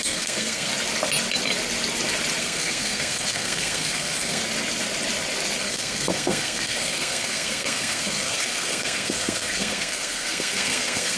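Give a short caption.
A metal spoon clinking against a small ceramic bowl as ground coriander, cumin and turmeric are mixed with water into a spice paste.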